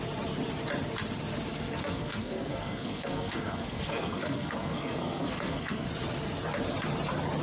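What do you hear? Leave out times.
TS-800B double-sided tape applicator machine running on a box folding line.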